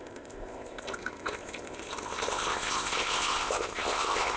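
Water streaming and splashing out of a wire-mesh keepnet as it is lifted out of shallow river water. It grows loud about two and a half seconds in.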